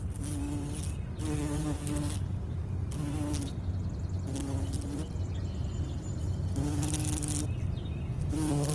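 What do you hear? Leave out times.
A bumblebee buzzing in short, repeated bursts as it flies from flower to flower.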